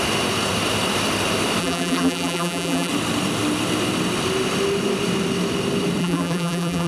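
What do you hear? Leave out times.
Boeing 767-300 jet engines heard from inside the cabin while taxiing: a steady rush of noise with a high steady whine.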